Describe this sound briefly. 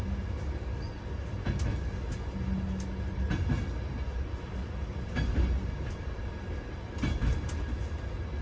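Passenger train carriage running, heard from inside the compartment: a steady low rumble with frequent irregular clicks and knocks.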